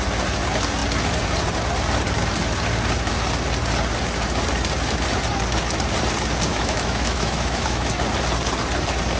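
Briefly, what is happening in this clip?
Steady hiss of water spraying and splashing around a fishing boat, over a low, steady engine rumble.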